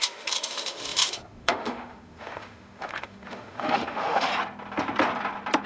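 Clicks, knocks and light clatter of a two-burner camp stove being set up on an aluminium countertop, its lid and wind screens swung open, then a plastic storage bin slid out with a rustling scrape and its lid lifted. A low steady hum sets in about a second in.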